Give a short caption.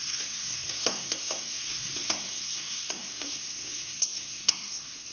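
Sliced onions and curry leaves sizzling in oil in a wide metal wok, with a metal spatula scraping and tapping against the pan as they are stirred.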